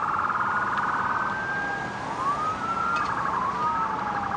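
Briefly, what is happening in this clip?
Several emergency-vehicle sirens sounding at once, overlapping wails rising and falling in pitch with stretches of fast yelping, over a steady background hiss of traffic.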